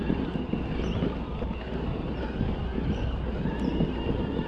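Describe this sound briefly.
Electric mountain bike riding on a dirt trail: a steady rumble of knobbly tyres over the ground with rattling from the bike and wind on the microphone, and a thin high whine running through it.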